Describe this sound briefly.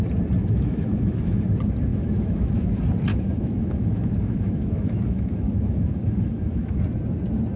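Airliner cabin noise during the landing rollout just after touchdown: a steady low rumble of wheels and engines.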